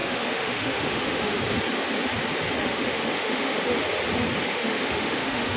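Kanthanpara waterfall cascading down a steep rock face: a steady rush of falling water.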